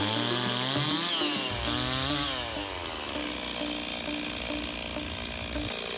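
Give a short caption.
Gas chainsaw cutting a downed tree, its engine revving up and dropping back several times.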